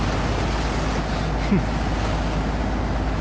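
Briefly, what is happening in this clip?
Motor yacht engine running steadily under way, with wind and water noise.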